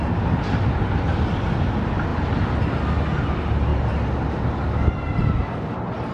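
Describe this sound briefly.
Busy city street traffic: trams and cars passing in a steady rumble.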